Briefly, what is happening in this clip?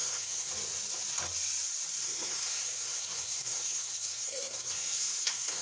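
Chicken and masala sizzling as they fry in a metal karahi, stirred with a metal ladle that clicks and scrapes against the pan a few times.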